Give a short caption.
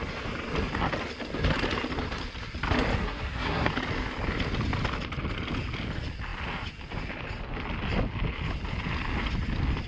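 Santa Cruz Megatower enduro mountain bike descending a rough, rocky trail at speed: tyres rumbling over stones, with constant knocks and rattles from the bike and wind rushing over the microphone.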